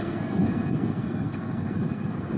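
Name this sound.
tractor engine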